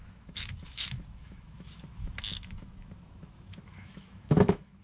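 Ratchet wrench clicking in a long run of quick strokes, with hand tools clinking a few times and one louder clank near the end.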